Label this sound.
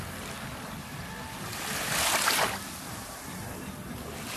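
sea waves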